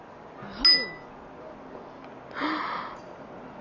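A mallet striking a sculptor's chisel: one sharp metallic clink with brief ringing about a second in. A short noisy rasp follows later.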